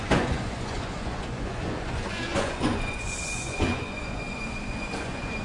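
Arriving train rolling slowly through a station: its wheels knock irregularly over the rail joints a handful of times, and a high, steady brake squeal sets in about two and a half seconds in.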